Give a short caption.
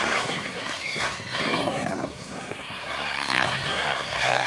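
GAUI X7 electric 3D RC helicopter flying aerobatics: the rotor blades and the motor whine rise and fall in pitch as it swoops and passes back and forth.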